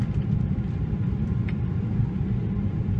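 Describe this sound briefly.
Cabin noise of a Boeing 777-300ER with GE90 engines in flight: a steady low rumble of engines and airflow heard through the fuselage, with faint steady tones above it.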